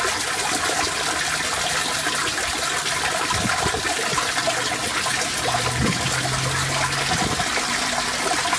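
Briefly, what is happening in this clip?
Stormwater pouring down into a street drain well beneath a cast-iron grate, a steady gushing and trickling splash.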